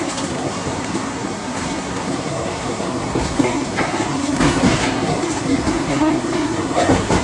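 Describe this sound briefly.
Inside a London Underground District Line D Stock carriage running at speed: a steady rumble with a low hum, broken by irregular clicks and rattles.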